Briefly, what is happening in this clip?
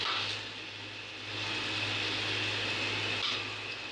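A kitchen knife cutting a red onion on a steel plate, the blade striking the metal in a few sharp clicks, over a steady hiss and low hum.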